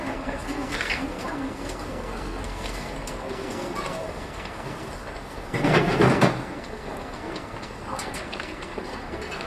a man checking litterbin at Lasnamae shopping centre, Tallinn
litter bin, woman, kid
Tallinn, Estonia